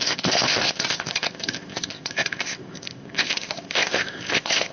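Foil trading card pack wrapper being torn open and crinkled by hand, a quick run of sharp crackles and rustles that eases briefly about three seconds in.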